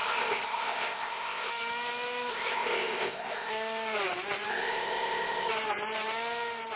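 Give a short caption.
Corded electric angle grinder driving a homemade grass-trimmer head, running with a high whine and a hiss of cutting.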